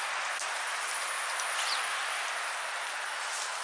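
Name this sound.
insects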